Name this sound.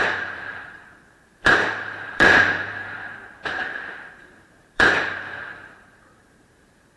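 pistol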